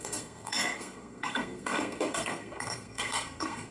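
Metal spoon clinking and scraping against a small ceramic bowl in a quick, irregular run of about a dozen sharp clicks, some ringing briefly. A short low thump comes right at the start.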